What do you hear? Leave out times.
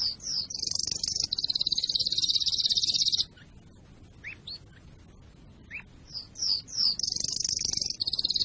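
Domestic canary singing.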